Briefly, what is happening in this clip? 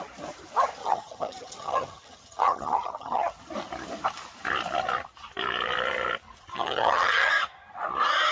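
A feral hog sow being caught by a catch dog. Short barks and grunting calls come first.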